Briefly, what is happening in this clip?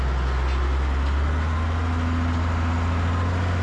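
Tractor engine pulling a plough.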